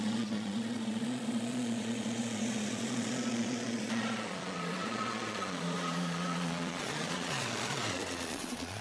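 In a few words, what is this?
tractor engine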